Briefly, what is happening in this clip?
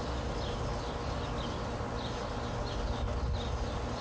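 Outdoor background sound.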